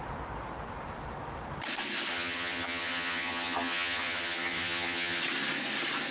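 A low steady rumble, then about two seconds in two sharp clicks and a cordless stick vacuum cleaner running: a steady high hiss with a thin high whine and scattered small ticks.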